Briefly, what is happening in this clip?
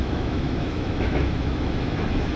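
Diesel railcar of the Yuri Kogen Railway running along the line, heard from on board: a steady, even rumble of engine and wheels on rail.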